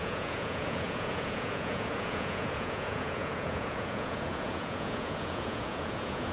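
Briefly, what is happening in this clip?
Waterfall pouring over a rock ledge into a plunge pool: a steady rush of falling and churning water with no breaks.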